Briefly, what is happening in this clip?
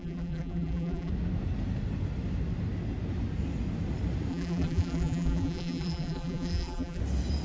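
Freight cars of a passing train rolling by on a curve, with a loud steady rumble of wheels on rail.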